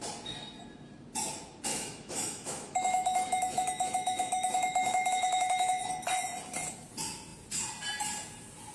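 Metal sheep bells being handled and shaken by hand: scattered clinks and knocks, then from about two and a half seconds in one bell is shaken fast, its clapper striking many times a second on a single ringing note for about three seconds before it stops abruptly.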